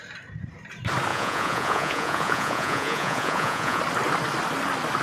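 Steady rushing noise of wind and road noise on a phone microphone while riding a bicycle along a street, starting suddenly about half a second in.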